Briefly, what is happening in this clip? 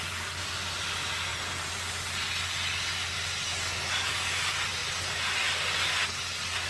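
Water spraying with a steady hiss from a Radiator Genie wand fed by a garden hose, blasting through the fins of an ATV radiator to flush out packed dirt.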